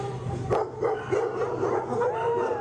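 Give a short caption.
Many kennelled dogs barking and yipping together without a break, mixed with high whines and howls that rise and fall.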